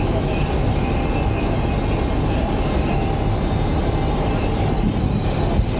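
Steady drone of industrial machinery: a low rumble with faint steady whines above it, and a short tick near the end.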